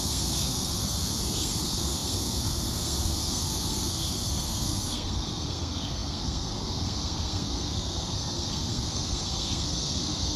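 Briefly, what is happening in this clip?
Outdoor ambience.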